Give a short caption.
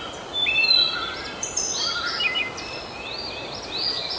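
Birds singing in the forest, with many short chirps and trilled phrases overlapping one after another over a steady background hiss.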